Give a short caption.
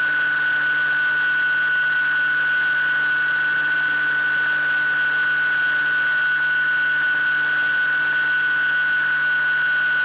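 Motor and propeller of an FPV model aircraft running at a constant steady throttle, heard up close through its onboard camera: an unchanging high whine over a lower hum.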